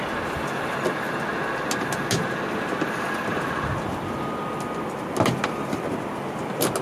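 A few sharp clicks and taps of hands and a screwdriver working at the edge of the hatchback's plastic rear interior trim panel, over a low steady background hiss. The clicks come about two, five and six and a half seconds in.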